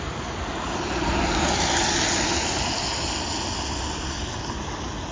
Sound effects > Vehicles
car rain 01
A recording of a car passing by on Insinöörinkatu 30 in the Hervanta area of Tampere. It was collected on November 7th in the afternoon using iPhone 11. There was light rain and the ground was slightly wet. The sound includes the car engine and the noise from the tires on the wet road.
car, engine, rain, vehicle